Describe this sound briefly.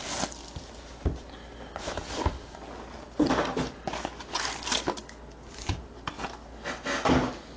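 Handling a football trading-card hobby box and its plastic-wrapped packs: crinkling rustles and scattered taps as the box is opened and the packs are set on a wooden tabletop.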